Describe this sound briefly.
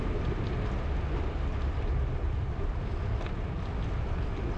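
Steady rush of wind buffeting the microphone and road noise from a moving bicycle, with street traffic passing.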